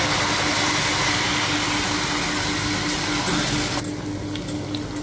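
Pua batter deep-frying in hot oil in a steel pan, sizzling steadily. About three and a half seconds in, the sizzle drops abruptly to a quieter crackle with scattered pops.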